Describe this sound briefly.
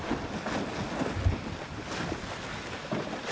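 Wind rushing across the microphone over choppy water: a steady noise broken by several brief, louder surges and one short low thump.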